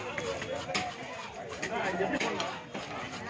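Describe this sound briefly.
Knife scraping the scales off a pomfret on a wooden block in quick, uneven strokes, each a short sharp scrape, with people talking close by throughout.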